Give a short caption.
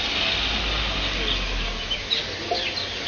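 Small birds chirping in the background: scattered short, high chirps.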